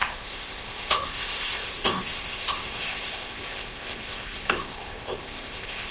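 Lobster pieces sizzling as they brown in butter in a frying pan, with a wooden spoon knocking and scraping against the pan several times as they are stirred.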